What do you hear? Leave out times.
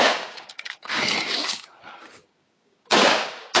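Pistol shots fired in quick pairs, about ten in all, each sharp crack trailed by a short echo.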